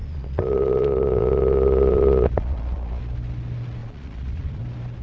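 Telephone ringing: one ring of about two seconds, starting about half a second in and cutting off sharply, over a low steady hum.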